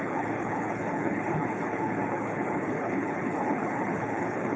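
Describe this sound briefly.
Steady cabin noise inside a Boeing 777-300ER taxiing before takeoff: the rush of its GE90 engines and air conditioning, with a steady whine and a low hum.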